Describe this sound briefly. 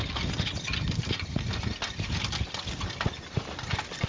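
Steel spring-tooth harrow dragging through plowed soil behind a horse-drawn forecart, its teeth and frame rattling and scraping with many small clicks and knocks over a low rumble.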